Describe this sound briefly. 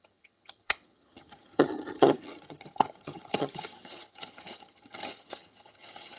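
Plastic shrink wrap being torn and peeled off a sealed cardboard trading-card box, crinkling and crackling unevenly.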